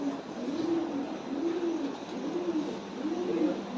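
A loft full of domestic pigeons cooing: low, rising-and-falling coos from many birds overlapping, a new coo about every half second.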